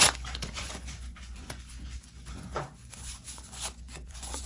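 A short crinkle of a wax-pack wrapper right at the start, then faint rustles and light clicks of 1991 Fleer trading cards being handled and flipped through one by one.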